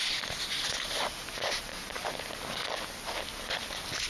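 Handling noise: irregular faint rustles and small clicks as fingers touch and rub the vinyl surface of an inflatable air bed around a glued rubber patch.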